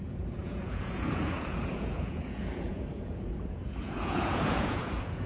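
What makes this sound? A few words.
ocean waves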